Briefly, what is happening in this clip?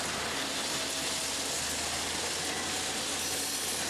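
DC-class diesel-electric locomotive hauling a long container freight train past, its engine giving a steady low hum under the rumble of the wagons.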